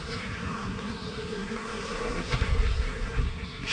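Honeybees foraging on flowering white clover, their wingbeats making a steady buzzing hum, with a low rumble underneath.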